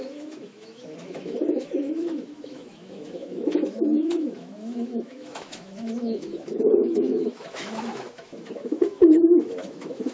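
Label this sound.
pigeon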